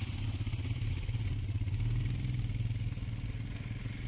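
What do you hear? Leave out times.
Royal Enfield motorcycle ridden along a rough gravel track, heard from the rider's helmet: engine running under wind noise and rattle.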